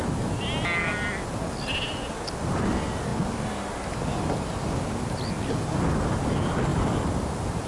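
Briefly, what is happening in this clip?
A flock of sheep bleating a few times over a steady low rumbling noise.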